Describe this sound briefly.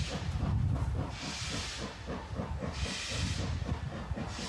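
LMS Jubilee-class three-cylinder 4-6-0 steam locomotive 45627 Sierra Leone moving a train slowly.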